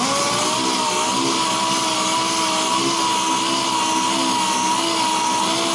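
Air-powered random-orbital palm sander spinning up right at the start, then running with a steady whine as its pad sands the final coat of primer on a car body panel.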